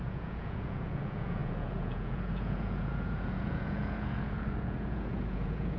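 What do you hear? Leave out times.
Dense city traffic heard from within the flow: a steady low rumble of motorcycle and car engines and tyres.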